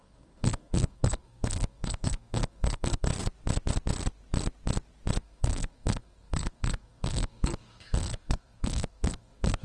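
Crackling on the microphone line: rapid, irregular bursts of static-like noise, several a second, each starting and stopping abruptly.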